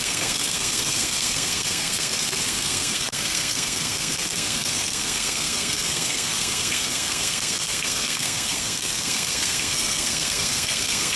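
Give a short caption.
Heavy rain pouring down, a steady dense hiss of water.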